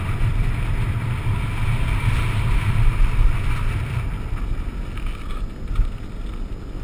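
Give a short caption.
Mountain bike riding fast down a dirt singletrack: a steady rush of wind and tyre noise, with knocks from bumps.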